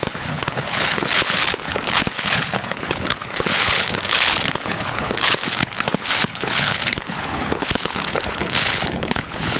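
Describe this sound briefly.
Fireworks display: aerial shells and rockets bursting in a rapid, unbroken barrage of bangs and crackling, with several spells of denser crackle and hiss.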